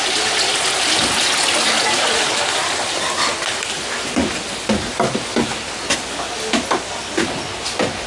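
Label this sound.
fountain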